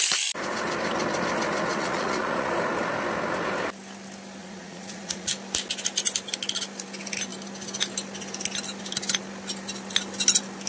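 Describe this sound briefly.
Metalworking power tool on a leaf-spring steel sword blade: a motor running with a steady hum.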